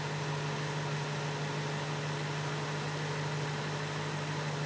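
BMW 650i's N62 V8 engine idling steadily at operating temperature, heard from beneath the car, with the ZF 6HP26 automatic transmission being topped up and checked with the engine running.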